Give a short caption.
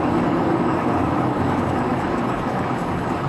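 Car engine and road noise heard from inside the cabin, a steady rumble that fades gradually as the car slows to a stop and settles toward idle.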